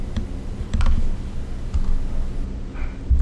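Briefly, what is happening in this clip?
Typing on a computer keyboard: irregular keystrokes.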